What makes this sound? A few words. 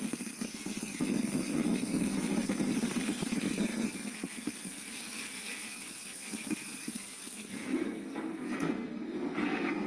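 welding arc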